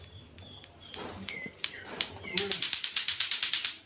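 Clacker balls (two green plastic balls on a string) knocked together in a fast, even run of sharp clacks, about ten a second, starting about two and a half seconds in and stopping near the end.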